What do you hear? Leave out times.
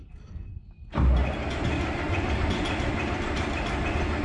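Turbocharged diesel tractor engine being started from the cab: after a few knocks.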